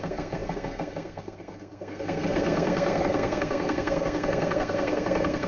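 Vintage electric sewing machine stitching a seam with a fast, even stitch rhythm over a motor hum. It runs slower and softer at first, eases off about one and a half seconds in, then picks up and runs faster and louder.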